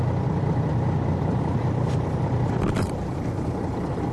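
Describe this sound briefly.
Detroit Diesel Series 60 inline-six diesel of a 2002 MCI D4000 coach running, heard from on board while the bus is under way.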